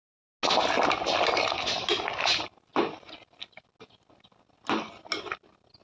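A metal spoon working in a stainless steel pot of bamboo shoots in broth: about two seconds of dense scraping and stirring noise starting half a second in, then a few separate clinks of the spoon against the pot.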